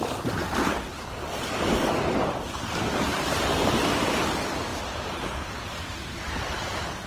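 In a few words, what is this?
waves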